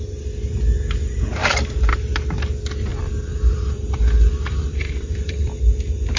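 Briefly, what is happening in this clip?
Scattered plastic clicks and rattles of dashboard wiring connectors and console parts being handled, with a few sharper clicks.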